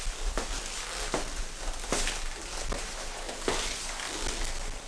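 Slow footsteps on a tiled floor, a short knock about every three-quarters of a second, over a steady low rumble.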